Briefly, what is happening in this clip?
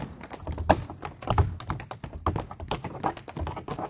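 Tap shoes striking a wooden floor in a fast, uneven stream of sharp taps.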